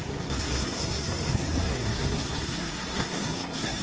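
Boat's outboard motor running with water rushing past the hull, a steady low rumble, joined about half a second in by a steady high hiss.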